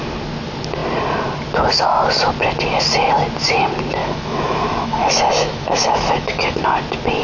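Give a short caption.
Soft, close whispered speech: a poem read aloud in a whisper, with crisp hissing consonants and small mouth clicks.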